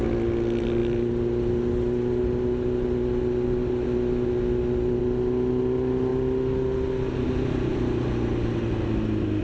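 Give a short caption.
Kawasaki Z900's inline-four engine running at a steady cruise.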